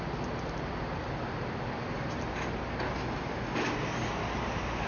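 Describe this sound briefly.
Diesel engines of parked semi trucks idling together: a steady low hum with several held engine tones under a wash of noise.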